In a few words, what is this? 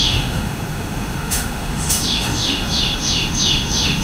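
bird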